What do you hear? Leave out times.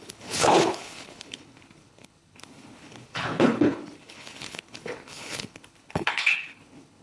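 Hands unpacking a DJI RSC2 camera gimbal and its accessories: a string of short knocks as hard parts are set down on a wooden table, with rustling of packaging in between.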